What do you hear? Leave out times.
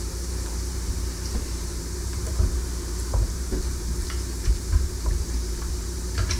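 Bacon frying in hot grease in an electric skillet: a steady sizzle, broken by a few short light clicks and taps as the strips are handled and turned with metal tongs.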